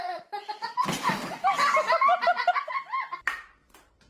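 A person laughing in a rapid string of short bursts, after a sudden noisy burst about a second in; a sharp click follows near the end.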